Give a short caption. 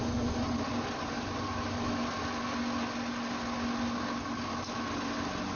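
Drill press running at high speed, with a spinning metal rod in its chuck pressed down onto a bolt head to friction-weld the two: a steady motor hum under a rough rasp of metal rubbing on metal.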